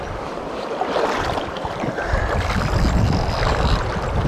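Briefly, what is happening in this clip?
Wind buffeting the microphone over the steady rush of river water.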